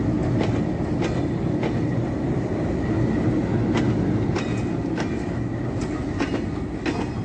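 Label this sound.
diesel locomotive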